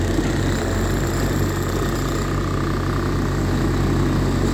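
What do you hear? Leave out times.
Tata Hitachi EX70 excavator's diesel engine running steadily.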